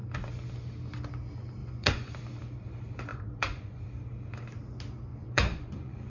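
Wooden rolling pin rolling out salt dough on a pastry mat over a glass tabletop, with about four sharp clicks as the pin knocks and shifts during the strokes, the loudest about two seconds in. A steady low hum runs underneath.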